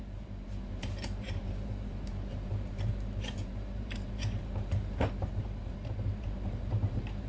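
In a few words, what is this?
hammer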